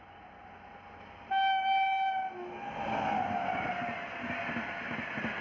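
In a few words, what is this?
passenger train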